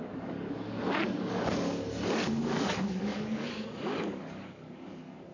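Performance sundeck boat's inboard engines running hard at speed, a steady deep drone, with several sudden splashes as the hull slams through waves and throws spray. The sound eases off near the end as the boat runs away.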